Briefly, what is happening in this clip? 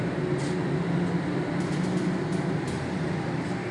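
Steady low rumble of background noise, with a few faint short ticks scattered through it.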